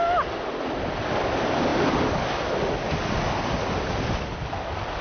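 Rushing whitewater of a river riffle splashing around the bow of an inflatable kayak, close to the microphone, with wind buffeting the microphone. A brief, wavering voice call sounds right at the start.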